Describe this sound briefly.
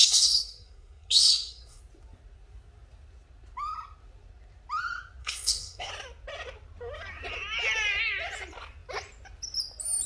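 Baby macaque crying: a dozen or so short, high-pitched squeals.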